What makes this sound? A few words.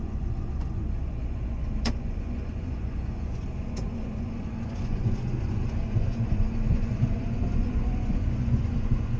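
tractor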